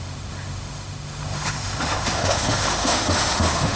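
Swimming-pool water splashing and sloshing as a child dives headfirst under the surface. It starts about one and a half seconds in, grows louder, and has a run of sharp splashes in the second half.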